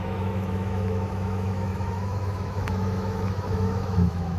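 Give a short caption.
Kubota DC-60 combine harvester's diesel engine running steadily.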